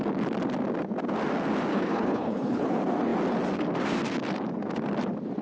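Loud wind buffeting a phone microphone on a moving open vehicle, with a couple of sharper gusts about three and a half and four and a half seconds in.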